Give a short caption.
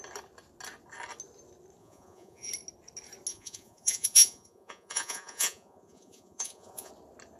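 Steel parts of a threaded wheel-bearing press tool, its nut and a new wheel bearing clinking and clattering as they are handled and fitted against a cast knuckle.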